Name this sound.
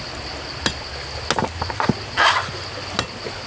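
cleaver chopping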